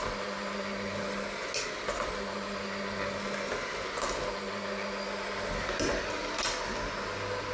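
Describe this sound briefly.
Handheld electric mixer running with a steady motor hum, its beaters whisking egg mixture in a stainless steel bowl.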